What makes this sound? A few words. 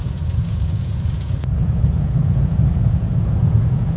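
car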